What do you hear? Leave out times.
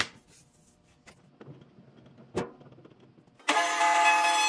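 Metal clinks and clanks of small parts and tools being handled while a new chuck is fitted to a spindle shaper.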